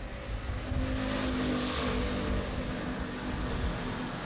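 A car passing on wet pavement: engine hum and tyre hiss swell to a peak about two seconds in, then ease off.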